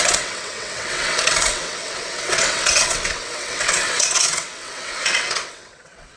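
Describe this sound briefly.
Electric hand mixer running in a stainless steel bowl of thick dough.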